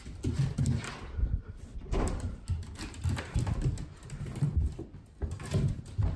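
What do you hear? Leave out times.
Small dogs on leashes moving about on a wooden floor: irregular taps, scuffles and low thumps.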